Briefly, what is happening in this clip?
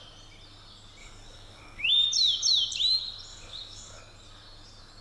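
Male grey bunting singing.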